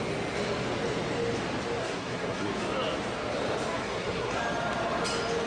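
Indistinct background chatter of shoppers in a large store, steady throughout, with a short sharp click near the end.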